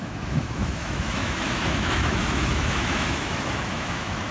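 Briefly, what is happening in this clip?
Ocean waves breaking against a rocky reef ledge.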